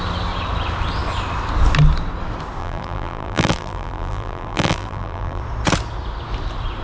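Three sharp shots about a second apart from an airsoft rifle, each a brief crack standing well above the outdoor background, with a single duller knock shortly before them.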